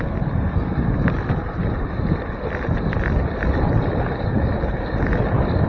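Wind buffeting the microphone of a handlebar-mounted camera on a moving bicycle, a steady low rumble with a few faint clicks.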